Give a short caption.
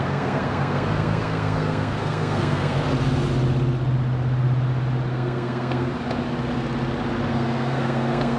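City street traffic: vehicles passing and engines running.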